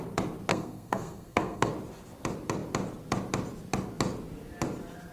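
A pen tapping and scraping on the glass of an interactive smart board while handwriting, making a string of sharp, irregular clicks about two to three a second.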